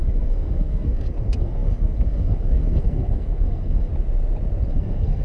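Steady low rumble of a car driving: road noise and wind buffeting the microphone. A faint tick about a second in.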